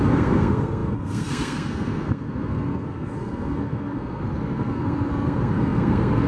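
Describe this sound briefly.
São Paulo Metro Fleet K train running on elevated track: a steady rumble of wheels on rail that swells and eases as it passes.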